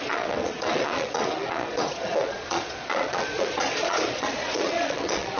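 Fish being cut on wooden blocks at a market stall: sharp, irregular knocks and clinks of blades and fish on wood, roughly two a second.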